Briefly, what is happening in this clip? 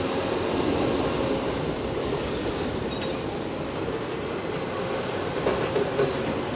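Heavy demolition machinery working: a large hydraulic excavator's engine and hydraulics running steadily with a held whine.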